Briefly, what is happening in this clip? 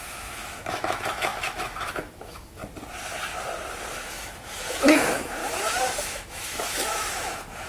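Rubbing and scratching in a small box as a cat plays in it with a person's hand.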